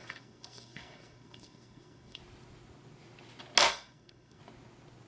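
A paper trimmer cutting patterned paper: a faint rustle as the sheet is lined up, then one short, sharp swipe-and-clack of the blade about four seconds in.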